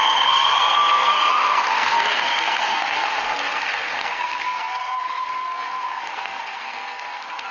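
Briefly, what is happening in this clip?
Audience applauding with held cheers on top.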